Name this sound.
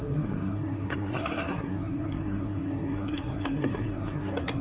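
circuit board handling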